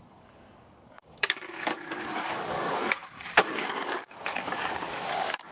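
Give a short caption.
Skateboard wheels rolling on concrete, broken by many sharp clacks and knocks of the board hitting the ground and obstacles.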